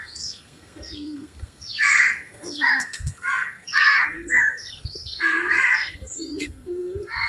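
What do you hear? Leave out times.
Crows cawing again and again, with smaller birds chirping high between the caws.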